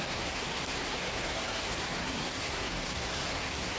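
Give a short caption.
Steady, even hiss with a few faint ticks.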